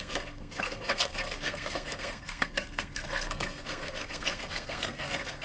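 A spoon stirring a thin batter of gram flour, yogurt and water in a bowl, beating it briskly to work out lumps, with rapid clicks and scrapes against the bowl's side.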